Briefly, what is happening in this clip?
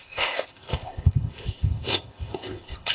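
Steel crowbar striking and prying at a cracked boulder: an irregular series of sharp metallic clinks of iron on stone.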